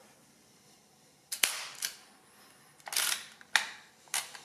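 Sharp mechanical clacks from the Hamann Delta mechanical calculator's workings, about half a dozen at irregular intervals, some with a brief metallic ring.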